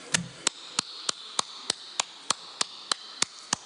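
A single person clapping alone in a quiet hall: twelve slow, even claps at about three a second, the first with a low thump. No one else joins the applause.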